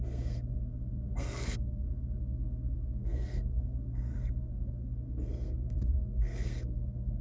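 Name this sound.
barn owl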